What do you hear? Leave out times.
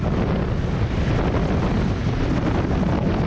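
Heavy wind rushing over the microphone and the steady drone of a Haojue NK150 motorcycle's engine held at about 100–115 km/h.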